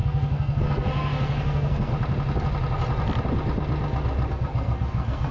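Motorbike or scooter engine running while riding slowly, a steady low drone that pulses quickly, heard from the rider's seat.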